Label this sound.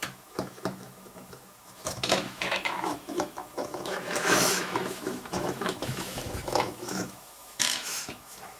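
plastic construction toy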